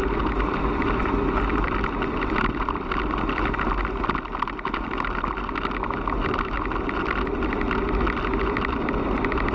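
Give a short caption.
Steady rolling rumble of a bicycle moving at about 12 km/h over a dirt forest track and worn pavement, mixed with wind noise on the action camera's microphone.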